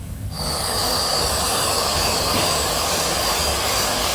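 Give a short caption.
Handheld gas torch burning with a steady hiss and a thin high whistle.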